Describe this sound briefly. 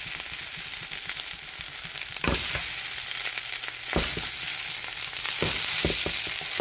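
Shrimp and vegetable fried rice sizzling in a frying pan as it is stirred and turned with a wooden spatula, with a steady hiss and irregular sharp knocks and scrapes of the spatula against the pan.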